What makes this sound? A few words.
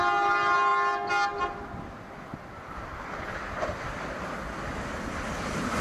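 train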